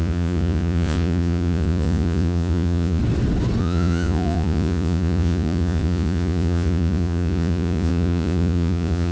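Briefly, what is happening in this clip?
Airbus A380's four Rolls-Royce Trent 900 turbofans at takeoff thrust, heard from inside the rear economy cabin as a steady low rumble during the takeoff.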